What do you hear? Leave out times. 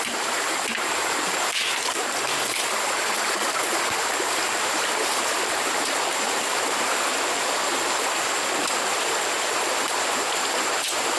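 Water running in a stream, a steady rushing.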